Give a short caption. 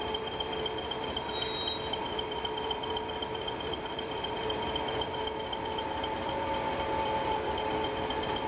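Heritage diesel locomotive engine idling close by.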